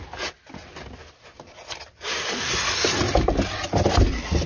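Styrofoam packing block scraping and rubbing as it is slid out of a cardboard box, a rasping rub that starts about halfway through and lasts about two seconds, after softer handling noises.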